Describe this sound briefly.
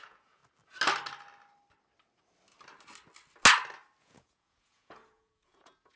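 Scattered metallic clanks, clicks and rattles from the metal track rails and adjustable leg posts of a swing-blade sawmill being fitted together by hand, with a few sharp, loud knocks among softer clatter.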